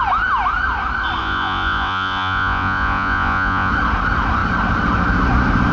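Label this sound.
ambulance siren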